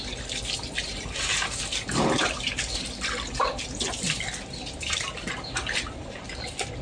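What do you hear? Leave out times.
Knife cutting and scraping through pieces of a large bighead carp on a wooden chopping block, in irregular clicks and taps, with water dripping.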